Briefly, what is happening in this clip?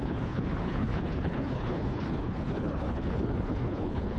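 Steady road and wind noise of a car driving at freeway speed, a constant low rumble of tyres and engine with wind buffeting the microphone.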